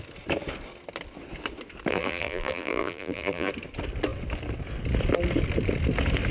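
Mountain bike rattling over a rough dirt trail, with many sharp clicks and clunks from the frame, chain and suspension. From about halfway a steady low rumble of tyres and wind on the microphone grows under the knocks.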